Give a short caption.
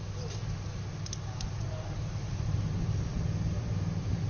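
A steady low rumble throughout, with a few light clicks as a metal shield cover is pried off a phone's circuit board.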